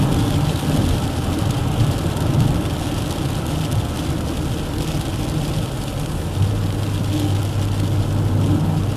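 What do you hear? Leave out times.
Dacia Duster 1.3 TCe 4x4's turbocharged four-cylinder engine and tyres running steadily on the road, a low engine hum over road noise.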